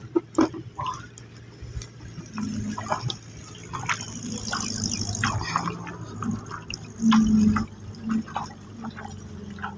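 Bare feet splashing through shallow muddy water in irregular steps, with drips and trickles.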